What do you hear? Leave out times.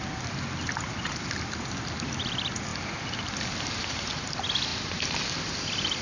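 Ducklings peeping.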